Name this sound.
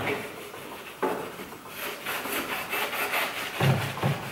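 polishing pad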